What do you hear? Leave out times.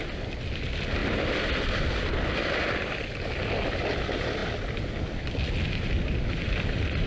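Wind buffeting the microphone and skis scraping and hissing over icy snow during a downhill run.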